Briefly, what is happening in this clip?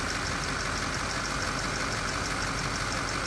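A 2009 GMC K3500's 6.6-litre Duramax V8 turbo diesel idles steadily with diesel clatter.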